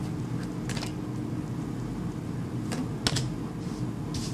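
Tarot cards being handled and drawn from the deck: a few light, sharp card clicks and flicks, in two small groups about a second in and around three seconds in, over a low room hum.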